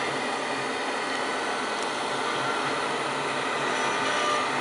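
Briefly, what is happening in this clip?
General Gorilla CNC router's spindle running steadily with a high whine, its cone-shaped engraving bit cutting grooves into a wooden board, with the even hiss of the cut under it.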